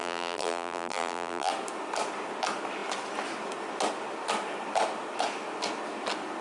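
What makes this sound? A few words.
slime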